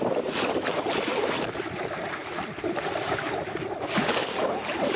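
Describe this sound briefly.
Wind rushing over the microphone with water splashing along the hull of a small sailboat under way in choppy water.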